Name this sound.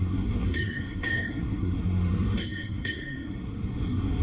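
hammer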